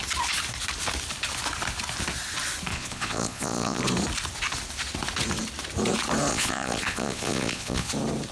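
Four-and-a-half-week-old Briard puppies play-wrestling: small growls and yips in two spells, about four seconds in and again around six to seven seconds, among scratchy clicks of paws on a plastic tarp.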